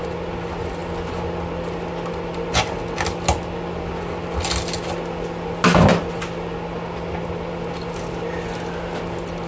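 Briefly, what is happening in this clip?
Scattered clicks, knocks and scrapes of a hand tool prying and breaking brittle copper windings out of an electric motor stator clamped in a steel bench vise.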